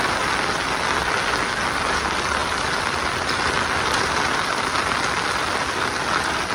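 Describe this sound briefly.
Monsoon rain falling steadily, a dense, even hiss of drops.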